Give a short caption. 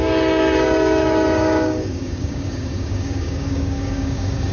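Nathan K5LA five-chime air horn on a CSX AC44CW locomotive sounding.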